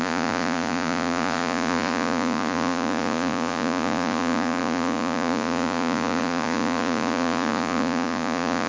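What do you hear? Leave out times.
Electric locomotive standing with its cooling blowers running: a steady, unchanging mechanical hum with a low droning tone.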